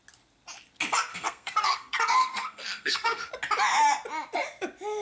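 Baby laughing hard, a run of high-pitched, breathy belly laughs that starts about a second in and carries on in quick bursts almost to the end.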